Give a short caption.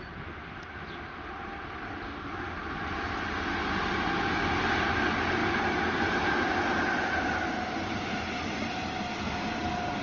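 Diesel locomotive hauling a train of wagons through the station.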